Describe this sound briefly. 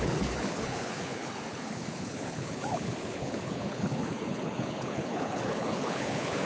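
Sea surf breaking and washing up over the sand in a steady rush of water.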